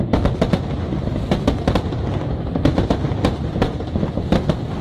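Aerial firework shells bursting: an irregular, rapid series of sharp bangs, several a second, over a steady low rumble of echoing reports.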